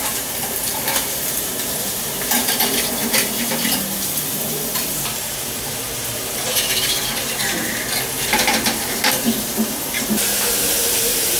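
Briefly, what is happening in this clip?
Chicken pieces sizzling in hot coconut oil in a stainless steel pan, turned down to a low flame.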